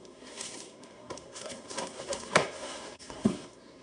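Food packaging rustling and crinkling as it is handled, with two sharp knocks about a second apart in the second half.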